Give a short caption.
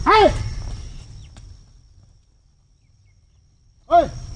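A ploughman's voice calling to his pair of bullocks: a quick run of about eight short clucks.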